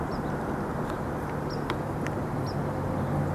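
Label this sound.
outdoor ambience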